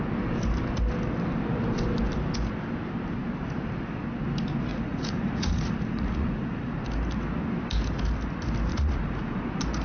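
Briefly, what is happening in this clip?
Typing on a computer keyboard: irregular key clicks in short runs with pauses between them.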